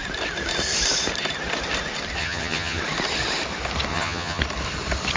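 Spinning reel being cranked fast to bring a hooked whiting in toward the beach, with a faint wavering whine for the first couple of seconds and a few small clicks, over a steady hiss and low rumble.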